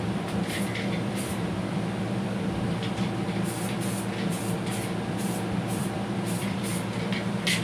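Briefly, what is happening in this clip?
Short, repeated bursts of hiss from a 2K clear-lacquer aerosol spray can coating the part, over a steady low hum.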